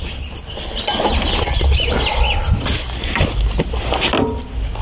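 A military-style backpack being handled and put on, its straps and fabric rustling, with several sharp clicks and knocks. The loudest click comes a little past four seconds in.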